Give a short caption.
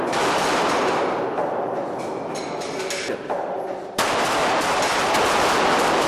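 Glock 9mm pistols firing many shots in quick strings, each shot ringing on in heavy echo off the rock walls of an enclosed range.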